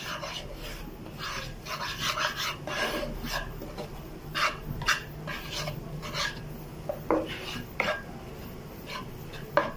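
Metal spatula scraping and stirring butter and flour, being fried into a roux, around a frying pan in short, irregular repeated strokes.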